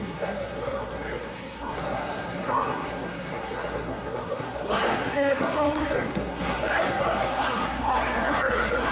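Indistinct chatter of several voices, children's among them, overlapping in a large gym hall. It grows busier about halfway through, with a few light knocks.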